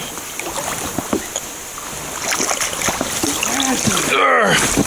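Small knocks and water sounds around a sit-on-top fishing kayak, quiet at first and busier in the second half, with a person's short call about four and a half seconds in.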